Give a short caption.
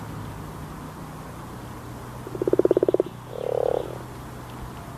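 Common frogs (Rana temporaria) croaking in spring.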